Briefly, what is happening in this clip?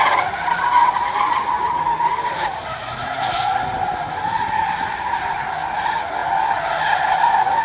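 Toyota Altezza's rear tyres screeching continuously as the car drifts in tight circles under wheelspin, the squeal's pitch wavering as the car slides and grips.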